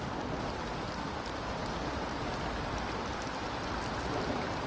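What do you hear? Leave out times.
Steady rain falling on the river's surface: an even hiss, with a few brief louder drops or splashes now and then.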